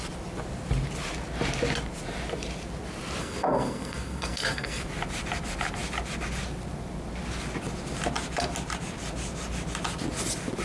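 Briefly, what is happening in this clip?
Cloth rubbing as it wipes the inside of a pump-apart shotgun receiver with penetrating oil, with a scattered handful of sharp clicks and knocks from the gun being handled.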